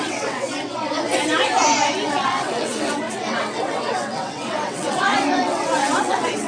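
Children's chatter: many voices talking over one another at once, a steady background murmur with no single speaker standing out.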